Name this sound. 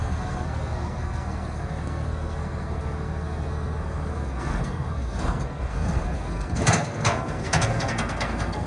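wood chipper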